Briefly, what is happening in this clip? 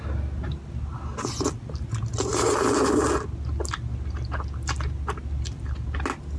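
Close mouth sounds of eating hot spicy instant noodles.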